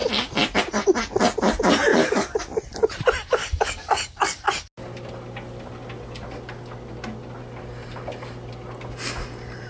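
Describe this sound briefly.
A tabby cat letting out a rapid series of short puffing sounds as hands press down on its back.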